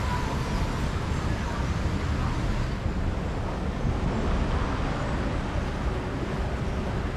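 Steady rush of water flowing along a river rapids ride channel under a moving raft, with a low rumble of wind on the microphone.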